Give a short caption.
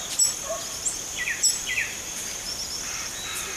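Small birds chirping in short scattered bursts over a steady high-pitched insect drone. About six sharp, high single chirps stand out as the loudest sounds.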